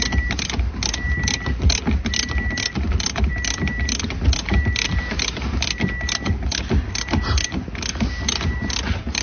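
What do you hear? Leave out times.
Ratchet wrench clicking rapidly as it turns a bolt, in quick runs of clicks.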